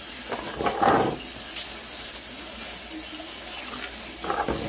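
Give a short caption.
Washed, wet rice poured from a plastic bowl into a pot of boiling water, splashing in a few surges over a steady bubbling hiss of the boiling water.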